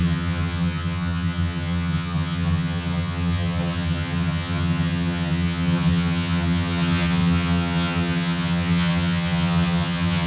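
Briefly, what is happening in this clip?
Steady low rumbling outdoor background noise, with a few faint sharp clicks scattered through it.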